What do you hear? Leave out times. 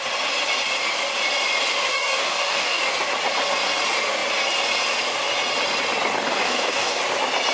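An EF210 electric locomotive hauling a long container freight train approaches and passes at speed.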